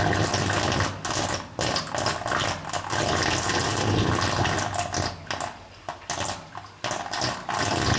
Volmerange-les-Mines, France - The whoopee pipe 2
The same sound as the whoopee pipe, but made with a binaural microphone. This pipe has a very big illness and should consult a doctor !